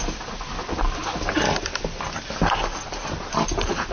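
A small dog scuffling and rolling on carpet: soft, irregular scuffs and pattering, with one sharp click a little past halfway.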